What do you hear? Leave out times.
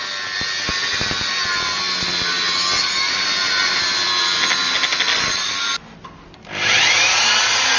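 Electric hand drill boring into steel, running in two long stretches.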